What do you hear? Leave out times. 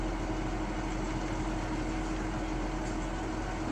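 Engine of a truck-mounted crane running steadily with a steady hum while the boom hoists a wooden utility pole.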